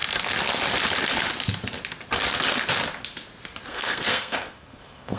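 Clear plastic zip-lock bag crinkling and rustling as cubes of raw steak are dropped into it, in a run of short crackly strokes that pauses briefly about five seconds in.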